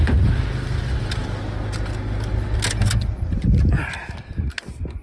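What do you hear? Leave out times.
Car engine idling with a steady low hum.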